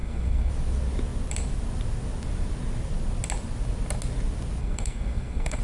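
Computer mouse clicking: five sharp single clicks at uneven intervals over a faint low hum.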